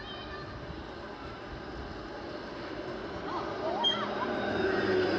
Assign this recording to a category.
Soundscapes > Urban